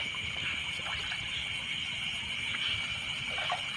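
Night chorus of insects and frogs by a river: a steady shrill trilling, with a few faint knocks or splashes of water over it.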